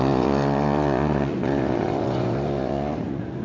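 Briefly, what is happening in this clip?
Motorcycle engines running hard in a street race, revving up and dropping back again and again, their pitch climbing and falling.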